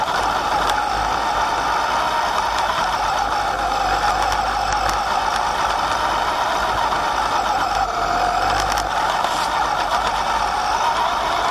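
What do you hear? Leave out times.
Onboard sound of an Axial Wraith RC truck driving over grass and dirt: the electric motor and two-speed gearbox whine, the pitch rising and falling with the throttle, over a low rumble and rattling from the chassis bouncing on the rough ground.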